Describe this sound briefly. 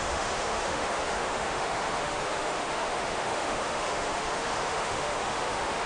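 Steady rushing of river water, with small birds chirping faintly over it.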